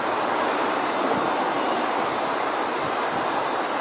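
Steady engine drone of a first-generation diesel railcar idling at a standstill, even in level throughout.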